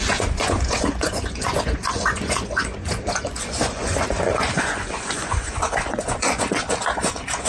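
A pig eating with its snout down in a metal pan of feed and greens: wet, irregular chewing and smacking with frequent short clicks, one louder click about six and a half seconds in.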